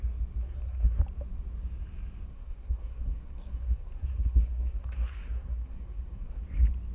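Steady low rumble of a small boat lying alongside a ship's hull, with water sloshing and a few short sharp knocks.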